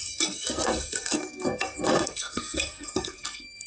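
Cutlery clinking and scraping against bowls during a soup meal, a string of short, irregular taps and scrapes with faint eating noises between them.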